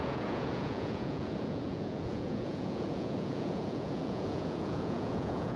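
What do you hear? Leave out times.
Ocean surf breaking on a sandy beach.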